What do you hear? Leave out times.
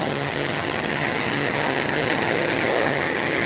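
Indoor shopping-mall ambience: a steady, even rushing noise, like ventilation and distant crowd murmur, with no distinct events.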